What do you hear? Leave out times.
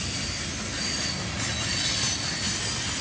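Freight train cars rolling past on a curve.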